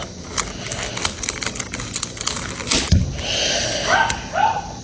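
Plastic clicks and snaps of a magnetic speed cube being taken apart, its pieces popped out by hand, with one sharp, loud snap about three seconds in. Two short yelping calls follow near the end.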